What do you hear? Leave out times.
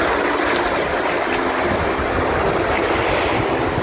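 Small waves breaking and washing over a shallow sandy beach in a steady surf, with wind buffeting the microphone in a low rumble.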